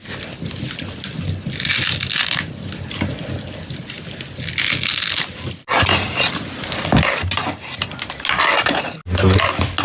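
Fresh coriander leaves being cut with a knife and crushed by hand over a pot, heard as several short crisp crunching and tearing bursts.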